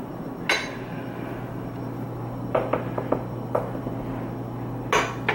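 A measuring cup knocking and clinking against a stainless steel mixing bowl as flour is tipped in, a handful of sharp knocks a second or two apart, with a quick cluster about two and a half seconds in and a double knock near the end. A low steady hum runs underneath.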